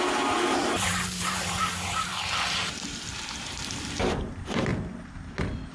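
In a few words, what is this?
water hose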